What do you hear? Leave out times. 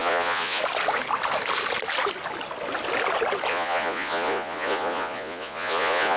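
Shallow water splashing and trickling as an otter swims and dives through it: an uneven run of small splashes and ripples that swells and fades.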